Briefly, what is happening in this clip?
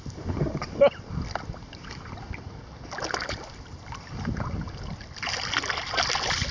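Wind buffeting the microphone.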